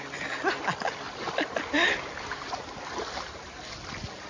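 River water rushing steadily, with a few short voice sounds about one and two seconds in.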